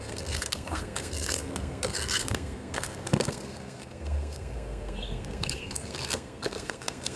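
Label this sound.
wrapping paper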